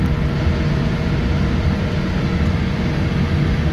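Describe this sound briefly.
Cabin noise inside a Boeing 787-8 Dreamliner as it taxis: a steady low rumble with an even hum over it.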